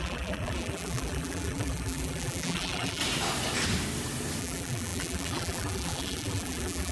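A single loud bang about two and a half seconds in, fading over about a second, followed by a couple of fainter knocks, over a steady low background hum.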